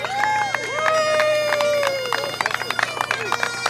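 Bagpipes playing over their steady drone, with a group cheering and clapping. Two long, drawn-out whoops come in the first half, the second one falling away at its end.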